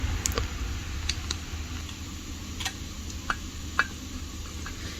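A few faint, sharp clicks of a hex driver and small tools on metal as the gas block's set screws are driven back in after Loctite, over near silence; the two clearest come about three and a half and four seconds in.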